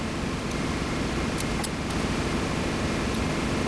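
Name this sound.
wire cutters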